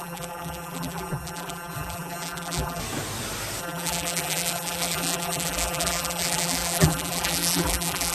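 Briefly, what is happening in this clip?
Vacuum cleaner running with a crevice tool fitted: a steady airy hiss of suction, broken by a few short knocks.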